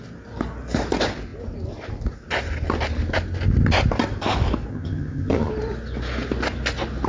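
Tennis rally on a clay court: irregular sharp pops of racket strings hitting the ball and the ball bouncing, with players' shoes moving on the clay.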